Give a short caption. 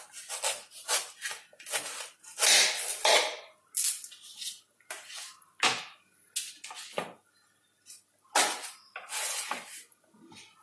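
A kitchen knife chopping through firm raw green mango and knocking on a plastic cutting board.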